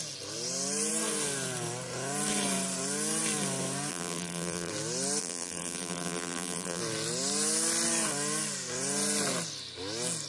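Stihl FS 460 C brushcutter's two-stroke engine running near full throttle while its 3.3 mm nylon trimmer line cuts fresh grass. The engine note dips and climbs back about once a second as the line takes the load of the grass with each swing.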